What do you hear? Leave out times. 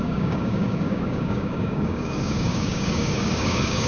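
Rhaetian Railway Capricorn electric multiple-unit train humming steadily, its motors and fans running as it creeps slowly along the platform.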